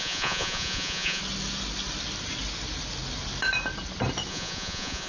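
Stir-fry of tofu, minced pork and black beans sizzling steadily in a wok, with a few sharp clicks and knocks, the loudest a little under three and a half seconds in.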